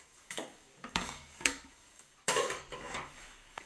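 Metal spoon clinking and scraping against a steel mixing bowl while potato pieces are stirred: a few light clinks in the first two seconds, then a louder stretch of scraping and knocking with two sharp clicks near the end.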